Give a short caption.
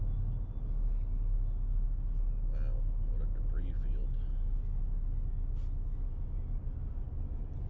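Steady low road and engine rumble heard inside a Ford Super Duty pickup's cab at highway speed.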